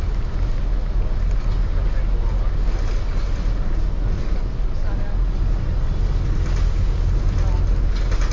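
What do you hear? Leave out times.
Steady, loud low rumble of an open-top double-decker bus on the move: wind over the open top deck and the drone of the engine and tyres.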